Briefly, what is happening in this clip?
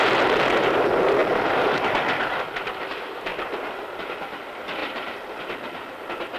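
Steam-hauled express train running at speed, its wheels clicking over the rail joints.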